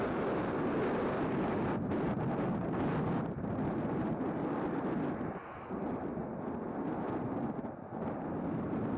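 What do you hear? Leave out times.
Wind buffeting the camera microphone on a moving e-scooter, with road and traffic noise underneath.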